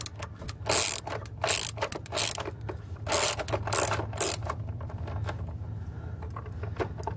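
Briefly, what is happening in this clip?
Socket ratchet clicking in quick runs as the 8mm-headed screw of a battery hold-down is turned out.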